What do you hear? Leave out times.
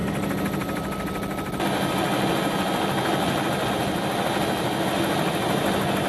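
Steady motor and rotor hum of the aircraft carrying the camera overhead, with a few steady whining tones.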